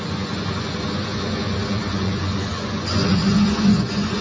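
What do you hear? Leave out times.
Cummins ISBe 6.7 inline-six turbo diesel of an Agrale city bus, heard from inside the cabin, pulling hard with a high turbo whine over the engine note.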